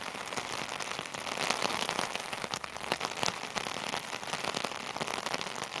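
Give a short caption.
Heavy rain hitting an umbrella just above the microphone: a dense, steady patter of close drop hits.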